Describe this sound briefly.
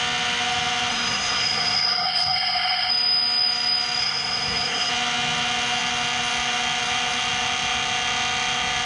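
Benchtop mini lathe running under power while turning a metal part, giving a steady motor-and-gear whine made of several held tones.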